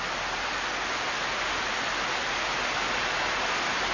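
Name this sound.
hiss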